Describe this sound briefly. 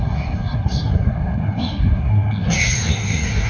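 Yard ambience: scattered short bird chirps over a steady low rumble.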